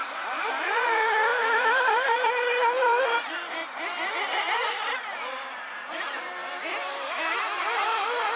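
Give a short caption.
Several radio-controlled off-road racing buggies' small nitro engines buzzing at high pitch, their notes overlapping and rising and falling constantly as the cars throttle up and brake around the track.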